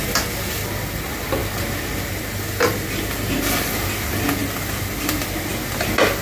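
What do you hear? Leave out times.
A slotted spatula stirring and scraping cauliflower and carrot pieces in a stainless steel pot, with a low sizzle of the vegetables cooking in a little oil and water. Scattered short knocks of the spatula against the pot.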